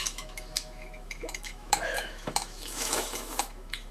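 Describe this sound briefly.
A metal eating utensil clinking and scraping on a thin aluminium pot lid being used as a plate, in many short irregular clicks. Between them come noodle slurps.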